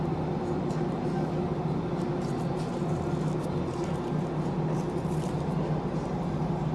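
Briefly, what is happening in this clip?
Knife cutting along an amberjack's backbone and ribs during filleting.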